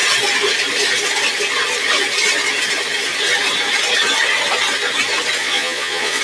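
Cuisinart food processor running steadily, its blade chopping raw almonds, garlic and carrots into a coarse, crunchy mix.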